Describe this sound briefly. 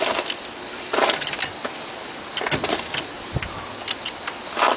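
Crickets chirping steadily in a high, even trill.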